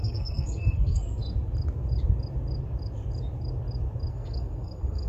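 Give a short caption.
Outdoor nature ambience: an insect, cricket-like, chirps steadily in an even high pulse, while songbirds give scattered whistles and short trills, over a constant low rumble.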